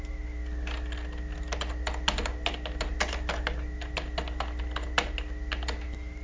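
Typing on a computer keyboard: a run of key clicks that starts about half a second in and stops near the end, over a steady background hum.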